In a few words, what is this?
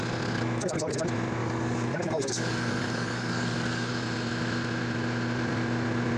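metal lathe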